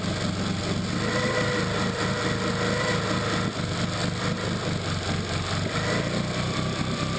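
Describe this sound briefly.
1964 Evinrude Starflite two-stroke outboard motor running hard in a test barrel, a wavering whine riding over its steady drone.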